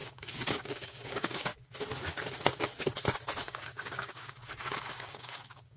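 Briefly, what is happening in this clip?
Hands peeling the tape seal off small plastic gacha capsules.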